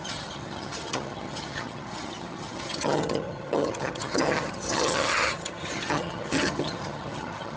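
Plywood board being handled on a work table: a run of wooden knocks and scraping rubs about two and a half seconds in, lasting some four seconds.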